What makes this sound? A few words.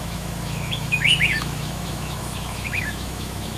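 bulbul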